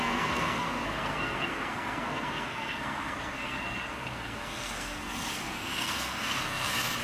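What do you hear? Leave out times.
A motor vehicle passing.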